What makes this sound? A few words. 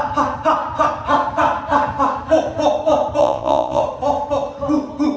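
human voice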